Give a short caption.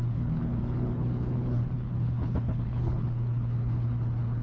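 Mercedes-AMG A35 saloon's turbocharged 2.0-litre four-cylinder engine cruising at steady revs, heard from inside the cabin over road noise.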